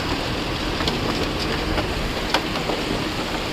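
River water rushing and splashing along the side of a moving ferry, a steady churning noise with a faint low hum beneath it. A couple of sharp ticks sound in the middle.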